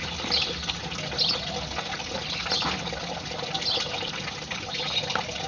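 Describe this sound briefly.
House sparrows chirping again and again in short, quick notes over a steady rush of running water.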